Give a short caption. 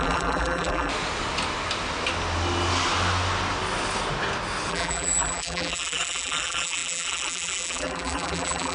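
Opicina tramway car running on its track, heard from the driver's cab: a steady rumble and rattle of wheels and body.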